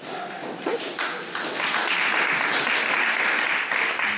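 Audience applause: a few scattered claps that swell into a burst of clapping about two seconds in, then fade near the end.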